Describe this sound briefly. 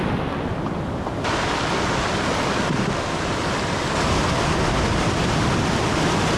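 Ocean surf breaking and washing in over a beach of rounded cobbles, with wind buffeting the microphone. The sound shifts abruptly in level and tone several times.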